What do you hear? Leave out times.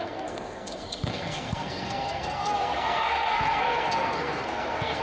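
Indoor volleyball court sound between rallies: a volleyball bouncing on the court floor in scattered sharp knocks, short high squeaks of shoes on the court, and a murmur of players' and spectators' voices.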